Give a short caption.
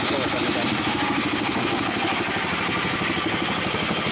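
Small stationary engine on a wheeled machine running steadily at a fast, even pulse.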